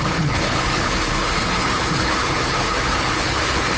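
Steady, even hiss of hall background noise, with no voice in it.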